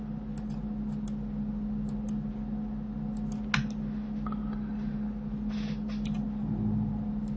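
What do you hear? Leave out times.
Scattered clicks of a computer keyboard and mouse at a desk.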